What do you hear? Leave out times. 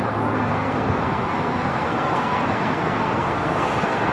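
Jet engine noise from a Boeing 737-800's two CFM56-7B turbofans as the airliner comes in low on landing approach.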